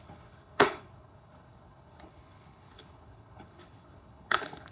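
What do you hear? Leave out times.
Hand-work on parts.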